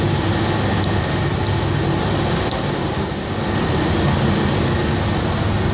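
Ferry engines running: a loud, steady drone with a low hum underneath.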